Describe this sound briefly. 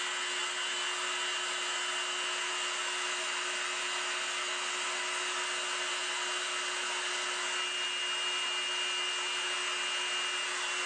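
Proxxon MF 70 mini milling machine's spindle running steadily while a small end mill cuts aluminium, a continuous whine over the hiss of the cut.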